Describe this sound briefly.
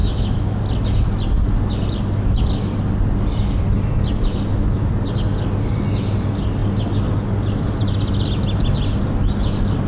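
Small birds chirping in quick clusters of short high notes, over a steady low hum.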